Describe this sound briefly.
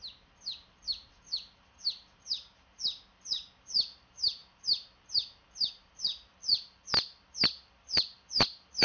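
A baby chick peeping.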